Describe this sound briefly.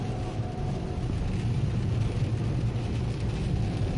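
Car cabin noise while driving through heavy rain: engine and tyres on the wet road with rain on the car, a steady rushing rumble. The engine note rises several times as the car accelerates.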